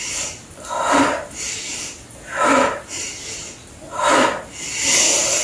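Rhythmic forced breathing of a yoga breathing drill: sharp breaths in through the nose and out through the lips. Four short breaths come about a second and a half apart, then a longer one near the end.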